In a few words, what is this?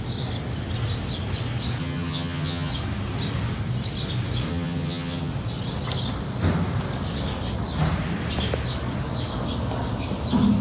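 giraffe feeding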